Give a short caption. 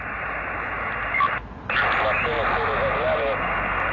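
The speaker of a Xiegu X6100 HF transceiver being tuned up the 20-metre band. Static and hiss carry single-sideband voices that come and go, with now and then a brief whistling tone.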